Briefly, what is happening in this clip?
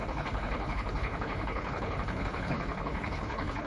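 Small diesel shunting locomotive's engine idling steadily.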